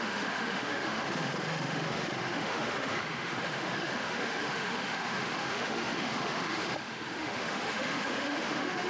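Steady outdoor background noise, a continuous hiss with a faint steady high tone, that shifts abruptly in level about three and seven seconds in.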